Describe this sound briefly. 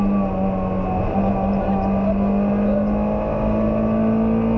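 Rally car engine running hard at high revs, heard from inside the cabin.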